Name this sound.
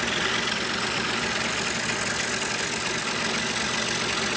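scroll saw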